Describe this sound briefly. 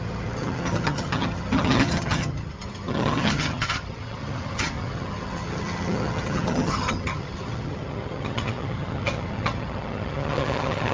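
Tow truck's engine idling steadily, under knocks and clatter of wooden cribbing blocks being dug out of a steel toolbox.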